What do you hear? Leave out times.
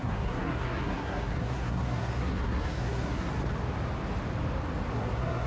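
A vehicle engine idling, a steady low rumble that holds even throughout.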